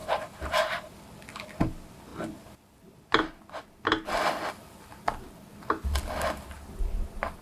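Plastic slotted spatula scraping and tapping against a non-stick frying pan while sliding under bread and pressing a sandwich down: a series of short scrapes and clicks, the sharpest a little over three seconds in.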